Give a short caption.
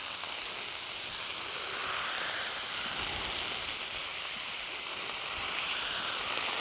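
80/20 beef burger patties sizzling steadily on the hot steel surface of a Camp Chef Flat Top Grill as they are smashed flat with a spatula.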